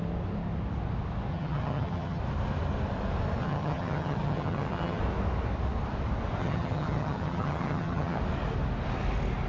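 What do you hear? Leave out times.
Steady city road traffic.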